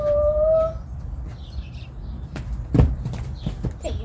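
A child's voice holding a drawn-out vowel fades out about a second in. Then come a few faint clicks and taps, with one sharper knock about three seconds in, over a low steady rumble.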